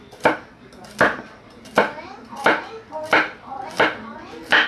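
Cleaver chopping celery on a cutting board: seven sharp chops at a steady pace, about one every three-quarters of a second.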